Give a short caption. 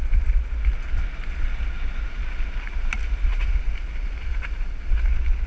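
Mountain bike descending a dirt singletrack: wind buffeting the microphone in a heavy rumble over a steady hiss of tyres and bike rattle, with a few sharp knocks from bumps in the trail.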